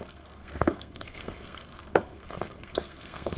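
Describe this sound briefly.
A spoon stirring milk into a thick, wet pinto bean fritter batter in a mixing bowl: soft, irregular squelches with short clicks of the spoon against the bowl.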